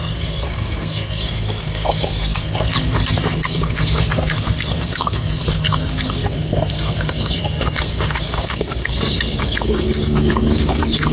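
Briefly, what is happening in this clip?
Eating with chopsticks from a glass bowl: scattered light clicks and chewing, over birds chirping busily in the background.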